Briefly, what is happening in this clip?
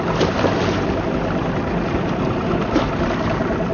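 Water sloshing and splashing at the side of a small fishing boat as a hooked tarpon is brought alongside.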